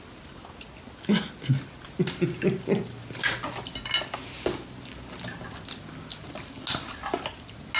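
Scattered sharp clicks and clatter of a meal being eaten at a table: crab shells, utensils and a paper takeout box handled. About a second in there is a short run of brief, low voice-like sounds.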